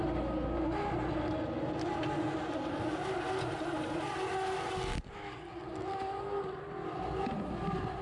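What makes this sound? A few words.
street traffic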